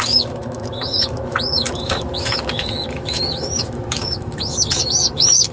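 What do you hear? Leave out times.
Pigeon squabs in the nest giving high-pitched begging peeps in quick repeated runs, with wing flapping and short clicks mixed in.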